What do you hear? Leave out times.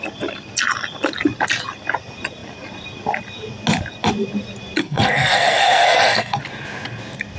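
Close-up eating sounds: chewing ramen noodles and pork, with many small wet clicks.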